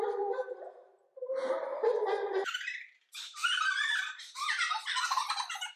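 Young women's voices: first a low, drawn-out vocal sound that cuts off suddenly about two and a half seconds in, then high-pitched shrieks and laughter as a raw egg is broken over one girl's head.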